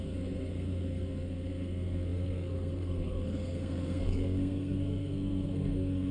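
Cat 324D long-reach excavator's diesel engine running steadily under load, heard from inside the cab, with a steady hydraulic whine that shifts to a lower, stronger tone about four seconds in as the upper structure swings round.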